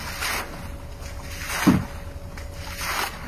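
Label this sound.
water splashing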